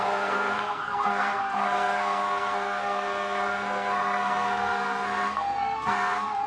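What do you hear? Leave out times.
Fire truck siren heard from inside the cab.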